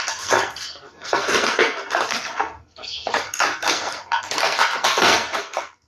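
Packaging being handled: crinkling and rustling of a cardboard box's lined insert and a plastic bag of BBs, in irregular crackly bursts that stop shortly before the end.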